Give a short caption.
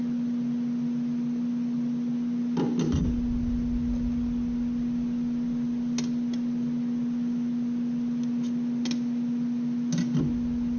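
Steady electrical hum with a single low tone, broken by a few short clinks and clatters of metal clutch plates being handled: steel and friction plates from a Mitsubishi DCT470 dual-clutch transmission's clutch pack.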